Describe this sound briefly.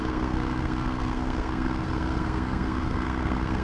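Hero Xpulse 200 4V's single-cylinder engine running through a Norifumi Noctus T5 aftermarket exhaust, the note held fairly steady with small rises and falls in pitch.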